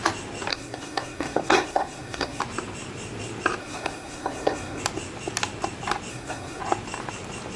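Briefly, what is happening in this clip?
Irregular sharp plastic clicks and snaps as a flathead screwdriver pries along the edge of an HP 1000 laptop keyboard, working it loose from its retaining clips while fingers press on the keys. A few of the snaps are much louder than the rest.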